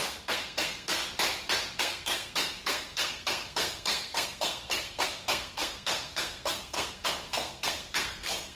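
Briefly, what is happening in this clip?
Hospital staff clapping their hands in a fast, even rhythm, one steady train of claps without a break.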